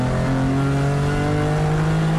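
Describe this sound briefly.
BMW E36 race car engine at full throttle, heard from inside the car, its pitch climbing steadily through the gears.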